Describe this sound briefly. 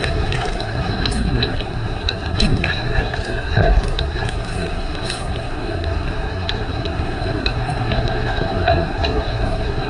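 Bicycle in motion: a steady rolling rumble and hum, broken by frequent small rattles and clicks.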